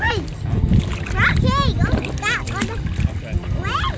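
Children's high-pitched calls and short wordless voice sounds, with water splashing around them.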